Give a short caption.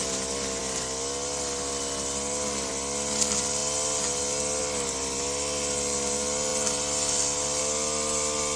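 Honda backpack brushcutter's four-stroke engine running at cutting speed as it mows grass. Its pitch wavers up and down as the throttle is eased and opened.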